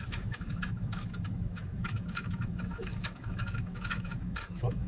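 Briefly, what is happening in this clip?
Irregular light clicks and taps of hands working a drive belt and metal parts on a small engine, over a steady low hum.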